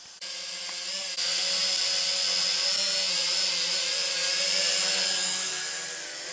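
Small quadcopter drone hovering close by, its motors and propellers giving a steady buzzing whine whose pitch wavers slightly as the motors adjust. It starts abruptly about half a second in and gets louder about a second later.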